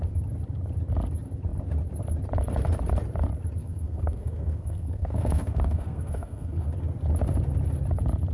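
Steady low rumble of a vehicle driving, heard from inside the cab. Irregular knocks and rubbing sounds, with the loudest near the middle, come from the phone being handled.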